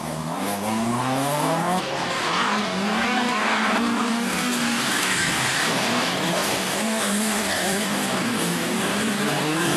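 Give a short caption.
Several bilcross race cars running together, their engines revving up and dropping back again and again through the corners.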